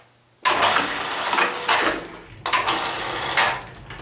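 Metal clanking and scraping from a Ridgid drill press on a tilting column as the column is tipped back on its pivot. A sudden clatter starts about half a second in, then scraping with sharp knocks several times, fading near the end.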